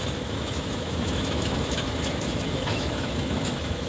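Colonial-era steam train running along the track, heard from on board: a steady rumble and hiss with a few sharp clicks.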